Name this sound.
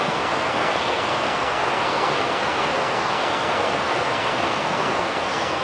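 stream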